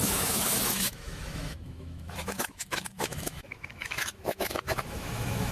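Car tyre crushing things: a dense crunching of crumbly dry food for about a second and a half, then a run of sharp cracks and snaps as plastic toys break under the tyre.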